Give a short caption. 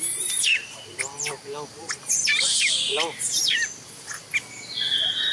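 Wild birds chirping.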